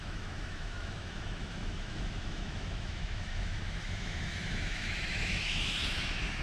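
Steady low road rumble and tyre noise of a car driving on wet pavement, with a rising and fading hiss of tyres on the wet road about five to six seconds in as an oncoming car passes.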